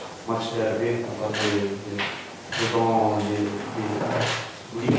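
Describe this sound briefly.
Speech only: a man talking into a microphone in short phrases.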